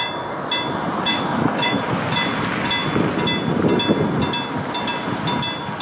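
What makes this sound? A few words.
level-crossing bell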